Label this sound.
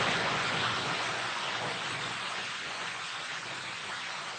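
hiss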